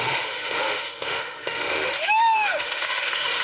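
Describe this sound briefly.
Trials motorcycle two-stroke engines revving up and down over and over.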